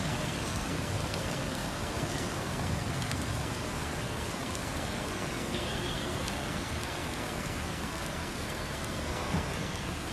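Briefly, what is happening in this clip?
Steady heavy rain falling on wet pavement and street, an even hiss with scattered drop ticks.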